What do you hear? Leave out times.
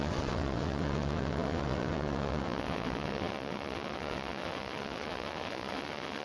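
Ocean surf breaking and washing up the beach, with wind buffeting the microphone.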